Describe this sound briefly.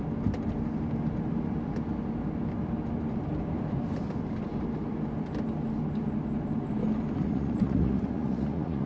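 Car engine and road noise heard from inside the cabin while driving.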